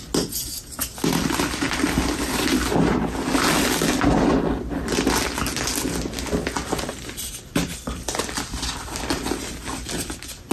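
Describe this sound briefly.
Hands crushing and crumbling pieces of reformed gym chalk: dry crunching in repeated squeezes with short pauses between them, and a few sharp cracks as chunks snap.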